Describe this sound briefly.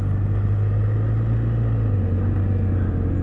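Jinling 250 ATV engine running under way, its note rising and falling with the throttle. The engine eases off briefly past the two-thirds mark.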